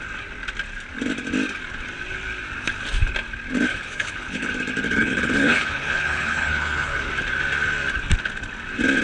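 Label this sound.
dirt bike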